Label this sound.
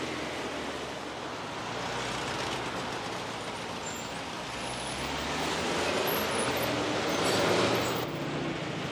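van engine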